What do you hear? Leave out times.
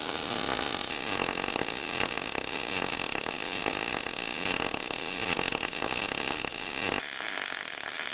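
MAG welding arc at 62 A and about 16 V in short-circuit transfer, crackling and hissing steadily as a vertical-up weld is run on 3 mm steel plate.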